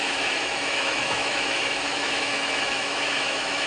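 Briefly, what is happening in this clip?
Motor of a kitchen blending appliance running steadily at one speed, pureeing a dip of fresh herbs, olive oil and Greek yogurt.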